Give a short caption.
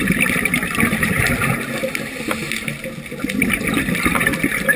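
Scuba diver breathing through a regulator, heard underwater.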